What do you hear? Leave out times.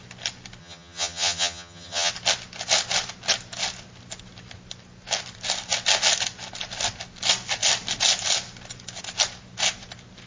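Plastic 8x8 puzzle cube being turned by hand.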